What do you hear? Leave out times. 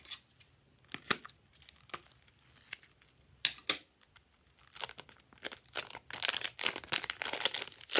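Glossy slime being squeezed and pressed by hand: wet, sticky clicks and crackles in irregular bursts, with quieter gaps between.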